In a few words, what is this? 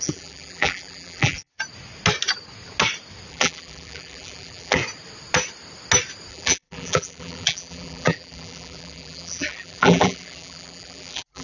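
machete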